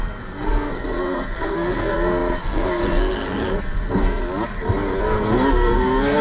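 Kawasaki KX65's small two-stroke single-cylinder engine, revving hard through the gears, its pitch climbing and then dropping several times as it shifts and rolls off, and climbing again near the end. Wind rumbles on the microphone.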